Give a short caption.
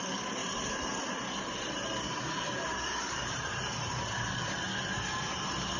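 Small Regner Vincent live-steam locomotive running under steam with a steady hiss, its burner and steam supply turned up to haul a long train of wagons rolling over the track.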